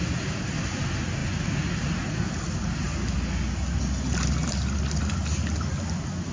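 Macaques swimming, their movement stirring light splashes about four to six seconds in, over a steady low outdoor rumble.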